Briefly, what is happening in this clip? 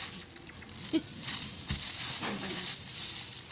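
Knife scraping and cutting through the rough skin of a camansi (breadnut) fruit, in a run of short scrapes with a few soft knocks.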